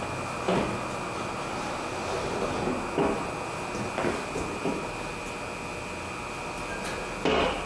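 Scattered soft knocks and bumps as the rubber window run channel is pushed by hand into the door frame of a 2008 Ford F250, with one louder thump near the end.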